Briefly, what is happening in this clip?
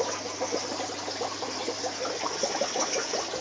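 Aquarium water bubbling and trickling from air stones and filters, a steady low patter of small splashes, with a faint steady hum underneath.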